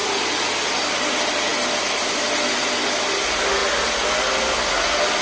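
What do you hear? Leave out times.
Tecnolegno TGL 640 woodworking machine running with a steady rushing noise.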